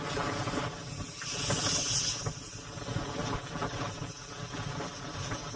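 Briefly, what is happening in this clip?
Narrow-gauge steam locomotive moving slowly, with slow, uneven chuffs and a thin squeal underneath.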